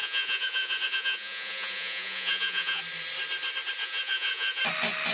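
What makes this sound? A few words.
rotary tool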